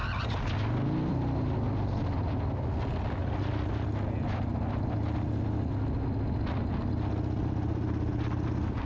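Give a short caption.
Harley-Davidson 1997 Dyna Low Rider's Evolution V-twin running steadily at cruising speed, with heavy wind rushing over the microphone.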